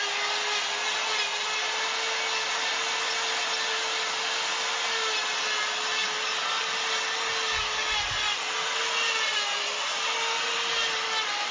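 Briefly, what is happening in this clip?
Electric die grinder fitted with a Saburrtooth carbide burr, running continuously as it grinds wood off a chainsaw carving to clean up the raised letters. A steady high motor whine over a rasping grind, dipping a little in pitch as the burr bites.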